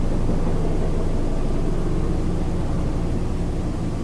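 Steady low rumbling noise with a hiss over it and a faint hum underneath, easing off slightly near the end.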